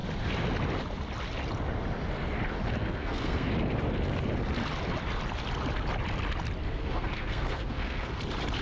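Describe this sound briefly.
Seawater rushing and splashing around a surfboard as it is paddled out through small surf, heard close up, with wind buffeting the microphone.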